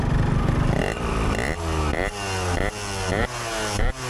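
Hot two-stroke motorcycle engine with an aftermarket exhaust, running steadily for about a second and then revved in a quick series of throttle blips, its pitch swinging up and down about twice a second.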